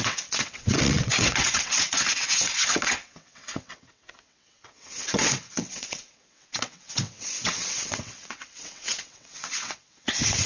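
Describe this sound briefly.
A cardboard mailer envelope being torn open and handled.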